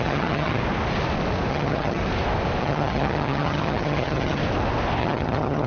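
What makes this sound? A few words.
wind noise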